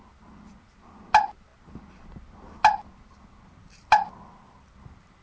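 Three sharp clicks about a second and a half apart, each with a short ringing tail, over a faint low rumble of surf.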